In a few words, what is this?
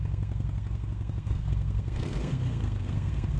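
motorcycle engine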